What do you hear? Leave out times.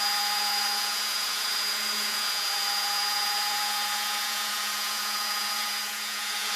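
DeWalt random orbital sander spinning up with a quick rising whine.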